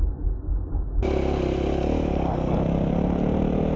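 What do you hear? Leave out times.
Motorcycle engine running and revving, its pitch rising and falling.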